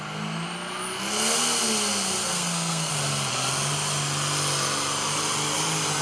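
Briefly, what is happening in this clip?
Diesel pulling tractor engine running hard under load as it drags the weight sled.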